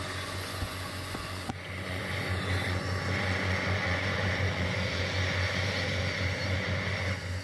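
Rice combine harvester running as it cuts through the paddy: a steady diesel engine drone with a strong low hum. A higher whir joins from about two and a half seconds in until near the end, and there is one sharp click about one and a half seconds in.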